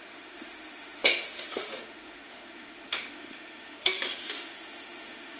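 Steel spoon clinking and scraping against steel bowls and plates as chicken curry is served. Three sharp clinks, the loudest about a second in, then one around three seconds and one around four seconds, each followed by a few lighter knocks.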